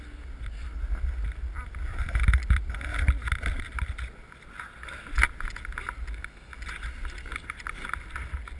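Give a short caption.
Snow scraping and hissing under a rider sliding downhill through deep snow, with wind rumbling on the microphone.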